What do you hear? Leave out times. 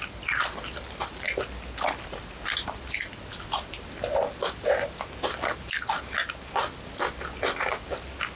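Close-miked biting and chewing of a flaky pastry.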